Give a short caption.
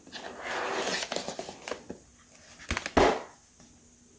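Clear plastic film being peeled and crinkled off a cardboard box, with irregular crackling and tearing.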